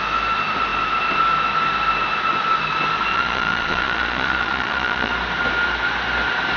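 Class 159 diesel multiple unit pulling away, its underfloor diesel engines running under power with a steady high whine that edges slightly up in pitch as it accelerates.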